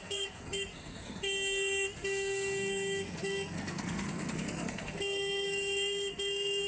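A vehicle horn honking over and over amid street traffic, all at one steady pitch: quick short toots near the start and again near the end, with long held blasts in between.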